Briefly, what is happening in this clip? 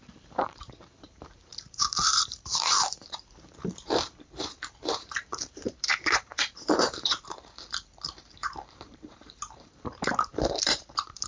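Close-up chewing and wet mouth sounds of a person eating rice and mutton curry with her hand: irregular smacks, crunches and clicks, with squelches of fingers mixing rice and curry on the plate.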